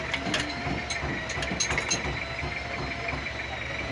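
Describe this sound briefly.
Irregular metallic clicks and clinks of a spanner working on the steel injector pipe fittings of a heavy-duty diesel engine's injection pump, over a steady faint background hum.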